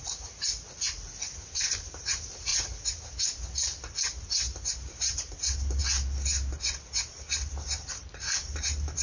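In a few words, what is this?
knife scraping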